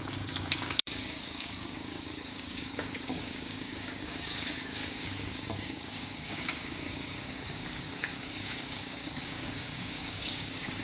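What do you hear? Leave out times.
Sausage pieces deep-frying in hot oil in a pan: a steady sizzle with scattered small pops and occasional clicks of a spatula against the pan.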